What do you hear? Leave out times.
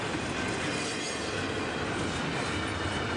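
Double-stack intermodal freight train's cars rolling past close by at speed: a steady loud rumble with steel wheels clacking over the rail joints.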